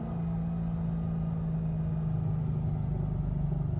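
C6 Corvette Grand Sport's 6.2-litre LS3 V8 pulling under throttle, heard inside the cabin. The steady engine note steps down slightly in pitch about a third of a second in, then holds and grows a little louder.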